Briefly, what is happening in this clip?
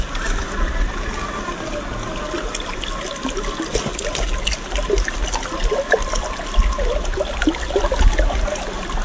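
Creek water trickling and splashing over rocks, with many small scattered clicks and knocks.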